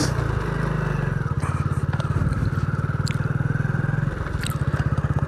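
Motorcycle engine running with a steady, rapid exhaust pulse while being ridden, with a few sharp clicks or knocks over it.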